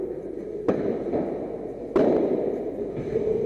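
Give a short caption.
Padel rally.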